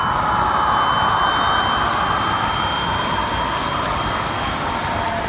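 Model InterCity 125 (HST) train running along the layout: a steady motor hum and wheel-on-rail noise that swells and fades, over the general background hubbub of an exhibition hall.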